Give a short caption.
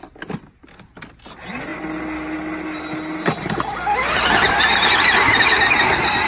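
Child's electric ride-on princess carriage starting off and driving across gravel.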